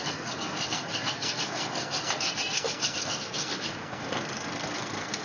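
Flat metal spatula scraping rapidly back and forth across a steel wok while stirring sauce, in quick repeated strokes that stop about four seconds in.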